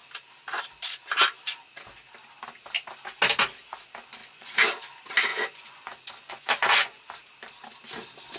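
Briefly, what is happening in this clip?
Metal hand tools and drill bits clinking and clattering as they are handled and lifted off a shelf: a long run of irregular sharp clinks and knocks.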